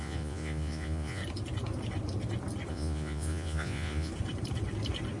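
A Bengal cat chewing the remains of a thawed day-old chick: a run of faint, irregular small crunches and clicks.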